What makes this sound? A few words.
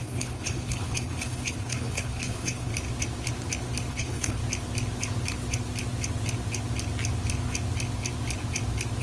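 clock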